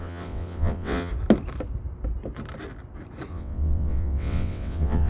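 A metal pick scraping and clicking as it is worked between a rubber coolant hose and the Prius inverter pump's fitting to break the hose loose: a cluster of short scrapes about a second in and a longer scraping stretch near the end.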